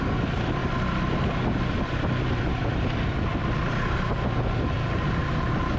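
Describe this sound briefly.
Ski-Doo Expedition SE snowmobile engine running steadily under way, heard from the driver's seat, with only small wavers in its pitch.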